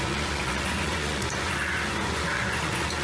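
A steady low hum and hiss, with faint soft sounds about one and a half and two and a half seconds in as cooking oil is poured into an aluminium pressure cooker.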